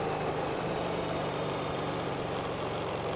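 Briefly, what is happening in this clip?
Car engine and road noise heard from inside the cabin while driving.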